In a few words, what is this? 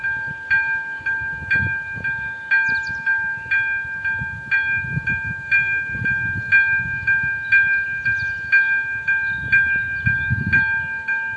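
crossing bell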